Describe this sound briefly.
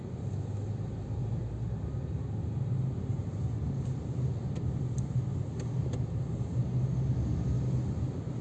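Mazda 3 on the move: a steady low rumble of engine and road that grows gradually louder.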